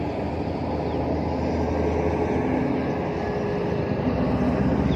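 Heavy truck engine running as it drives along the road across the canal: a steady low hum, growing gradually louder.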